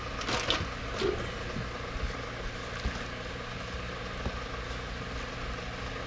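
A steady low mechanical hum, with a few faint soft ticks in the first second or so.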